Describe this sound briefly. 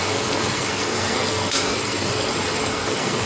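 Samosas deep-frying in medium-hot oil in a kadhai: a steady sizzle of bubbling oil.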